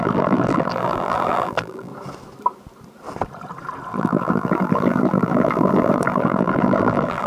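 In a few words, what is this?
scuba bubbles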